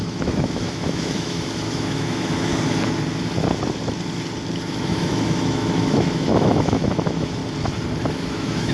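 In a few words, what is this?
boat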